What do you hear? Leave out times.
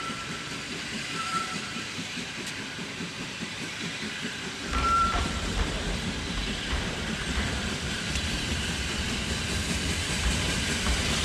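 A small steam tank locomotive draws near and passes, hauling a train of passenger coaches, growing steadily louder. Steam hiss builds, with the coach wheels clacking over the rail joints as they go by.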